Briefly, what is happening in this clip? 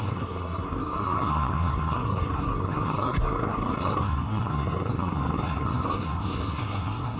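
Royal Enfield Lightning 535's single-cylinder engine running as the motorcycle is ridden.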